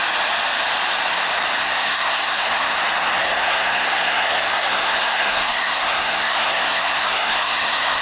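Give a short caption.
Steam locomotive 60103 Flying Scotsman, an LNER A3 Pacific, blowing off steam through its safety valves while standing.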